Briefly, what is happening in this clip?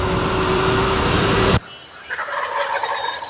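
Wild turkey gobbling, with small birds calling.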